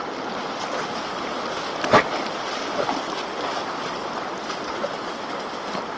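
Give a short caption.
Shallow river water rushing steadily over a rocky bed.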